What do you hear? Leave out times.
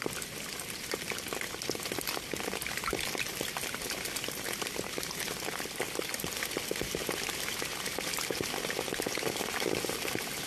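Rain falling steadily: an even hiss dotted with many separate drops ticking at irregular moments.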